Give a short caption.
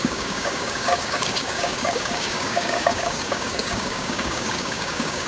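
Outdoor countryside ambience.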